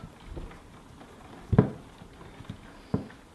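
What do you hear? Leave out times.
Small metal engine parts and hand tools clicking, tapping and knocking on a work surface during hand assembly of a miniature four-stroke nitro engine, in scattered irregular strokes.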